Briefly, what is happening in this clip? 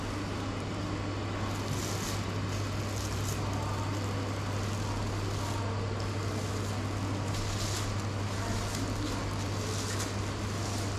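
A steady low hum over a faint, even background noise, with no clear change throughout.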